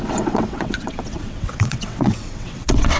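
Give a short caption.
Mussel shells knocking and clinking together a few times, a couple of the clinks briefly ringing.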